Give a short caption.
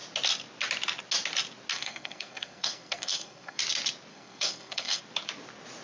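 Typing on a computer keyboard.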